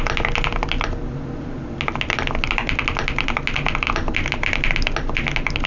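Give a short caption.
Steady fast typing on a Wind Studio Wind X98 mechanical keyboard with lubed and filmed JWK Hoshizora linear switches: a dense run of keystroke clacks, switches that carry a fair amount of contact noise.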